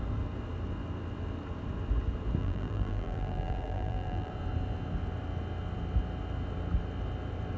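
Steady low background rumble with faint steady tones, broken by a few soft low thumps.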